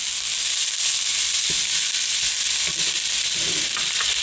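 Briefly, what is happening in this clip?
Diced onions sizzling in butter in a hot cast-iron skillet.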